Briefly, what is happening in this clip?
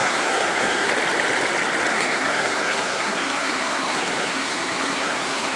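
Shallow, rocky stream babbling as water runs through gaps in a low line of stacked stones and over riffles.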